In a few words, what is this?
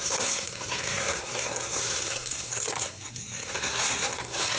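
ceramic tiles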